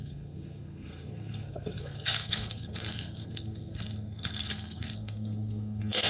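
Puppy biting and tugging at a plush toy, making short bursts of crunching and rustling that are loudest near the end.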